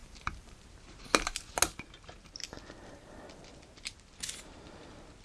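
Light metallic clicks and ticks of a wire snap ring being worked into place over the piston dust seals of a Jaguar XJC brake caliper, with a pair of sharper clicks about one and a half seconds in.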